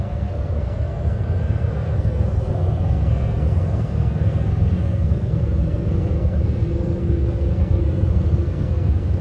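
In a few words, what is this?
motorcycle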